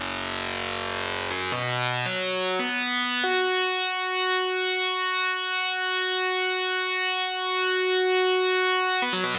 Sound effects > Other mechanisms, engines, machines
They were euqipped with these loud current choppers made by Jeumont-Schneider.